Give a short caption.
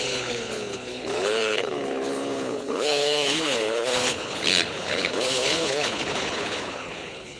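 Motocross bike engine heard close up from the rider, revving up and down again and again.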